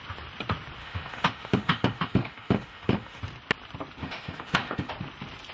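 Irregular sharp taps and knocks of hand work on a sewn boat's wooden hull as craftsmen tighten its coir-rope lashings, a few a second and unevenly spaced.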